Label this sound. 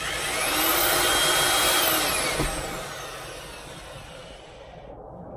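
drill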